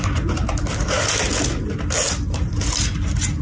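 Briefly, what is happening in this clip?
Hands handling a plastic fibre splice tray and cable element.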